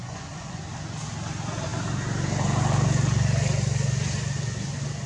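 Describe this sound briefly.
A motor vehicle driving past.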